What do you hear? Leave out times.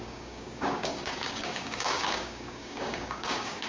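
Kitchen knife cutting raw meat on a cutting board: irregular short knocks and clicks of the blade hitting the board.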